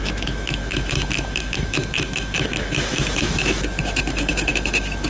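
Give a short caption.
Wooden cocktail stick scraping dried acrylic paint off the plastic body of a model railway wagon.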